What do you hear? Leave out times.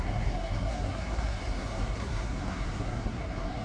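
CSX freight trains passing on elevated double track: a steady, loud rumble of cars rolling over the rails, with a thin sustained tone running over it for most of the time.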